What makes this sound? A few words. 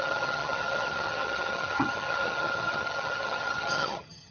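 coffee grinder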